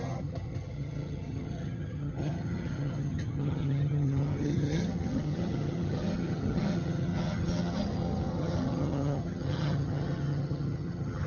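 Drift cars' engines revving hard, the pitch rising and falling again and again as the throttle is worked, with more than one engine heard at once.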